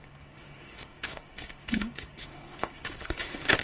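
Tarot cards being shuffled by hand, a run of irregular soft card slaps and flicks that is loudest near the end.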